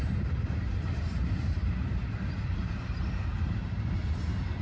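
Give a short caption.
Freight train rolling past, its tank cars and covered hopper cars making a steady low rumble on the rails.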